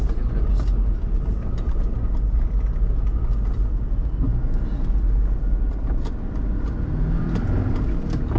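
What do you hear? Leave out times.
Toyota VX 4x4 driving off-road over a sandy, stony desert track: a steady low rumble of engine and tyres, with frequent small clicks and knocks from stones and rattles.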